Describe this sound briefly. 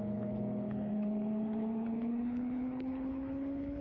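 Motorcycle engine running under way.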